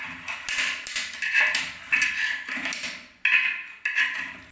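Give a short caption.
A hammer tapping a screwdriver against the plastic nut that holds a toilet cistern's fitting, chipping and knocking it round to loosen it. The taps come in irregular runs of quick knocks with short pauses.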